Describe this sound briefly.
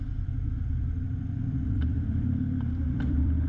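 Exhaust note of a four-cylinder 2.0 TDI diesel Audi A6 fitted with the Audi Dynamic Exhaust System, a deep rumble as the car drives through an underground car park.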